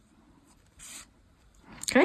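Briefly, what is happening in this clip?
Two faint, brief rustles of acrylic yarn and knitted fabric as a yarn needle is drawn through the stitches in hand-sewing, with near silence between them.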